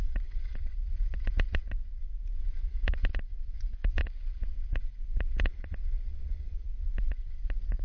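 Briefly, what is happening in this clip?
Skis scraping and clattering on packed snow during a downhill run, over a steady low rumble of wind buffeting the camera microphone.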